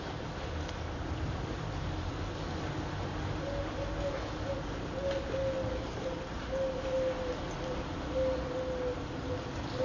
Carrer de Joan Blanques, Barcelona, España - Rain20042020BCNLockdown
Recording made from a window during the coiv-19 lockdown. It's raining and you can also hear several sounds from the city streets. Recorded using a Zoom H2n.
Catalunya, España, 20 April, 09:00